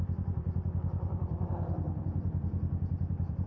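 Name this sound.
motorcycle engine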